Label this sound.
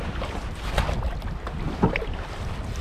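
boat hull splashing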